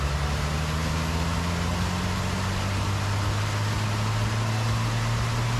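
Racing truck's diesel engine pulling under load, its drone slowly rising in pitch as the truck accelerates, over heavy wind and road rush on a front-mounted camera.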